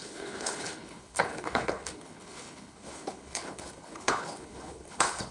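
Scattered light knocks and clicks of objects being handled on a workshop bench, about a second or less apart, during a motorcycle oil change.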